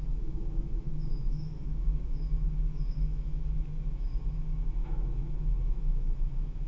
Vilkabrukiai, Lithuania, study of a tower in the forest
some old forest firefighters (at least I think so) tower. calm evening. two omni mics for ambience and contact mic for vibration
11 September 2018, 17:20